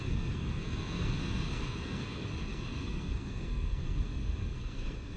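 Sea surf breaking and washing over shore rocks, a steady rush of water, with wind buffeting the microphone.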